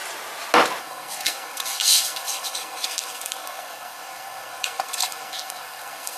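Paper and cardstock being handled and laid down on a work surface: soft rustling with a few sharp taps and clicks, the loudest about a second in.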